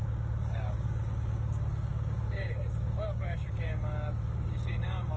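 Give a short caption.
Lycoming IO-360 four-cylinder fuel-injected aircraft engine and propeller, having just caught on a hot start, running steadily at a fast idle of about 1100 RPM.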